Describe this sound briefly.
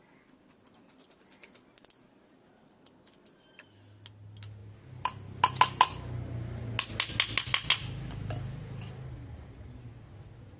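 Rapid metallic clicking in two quick runs.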